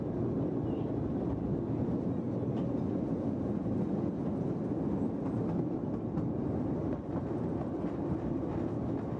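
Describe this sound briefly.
Steam train running steadily, heard from an open carriage: a constant rumble of wheels on the rails with occasional light clicks over the rail joints.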